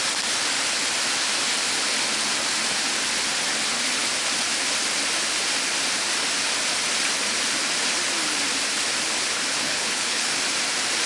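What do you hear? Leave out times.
Steady, even rushing noise, like a constant hiss, with no distinct events.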